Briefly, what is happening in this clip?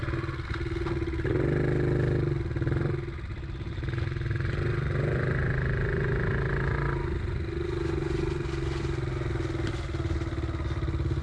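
Dirt bike engine running while riding, its revs rising and falling with the throttle several times.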